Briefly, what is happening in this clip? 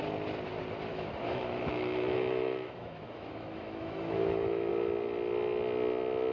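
Single-cylinder motorcycle engine pulling under throttle on the move, its pitch climbing slowly.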